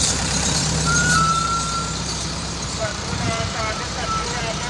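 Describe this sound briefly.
Massey Ferguson 385 tractor's diesel engine running.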